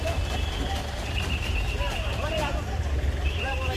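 Several people's voices over the steady low rumble of a bus engine idling.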